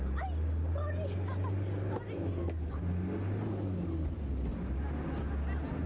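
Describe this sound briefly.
Minibus engine running hard as the bus is driven fast, a loud low drone that shifts up and down in pitch, with passengers' voices over it.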